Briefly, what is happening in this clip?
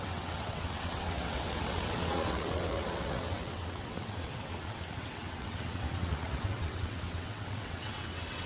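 Road traffic on a rain-wet city street.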